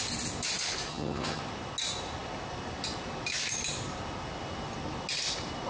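Square aluminium tube pieces being set down and knocked into place on a slatted steel welding table: a string of sharp metallic clinks and knocks, about six, spaced a second or so apart.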